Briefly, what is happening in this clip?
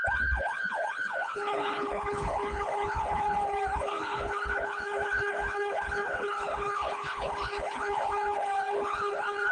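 Ambulance siren wailing on the responding vehicle, each cycle rising quickly, holding briefly.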